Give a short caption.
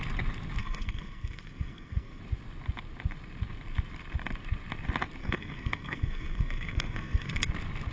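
Mountain bike riding fast over rocky gravel singletrack, heard from a GoPro on the rider: wind buffeting the microphone over the rumble of tyres on loose gravel, with a constant run of small rattles and knocks from the bike over the rocks.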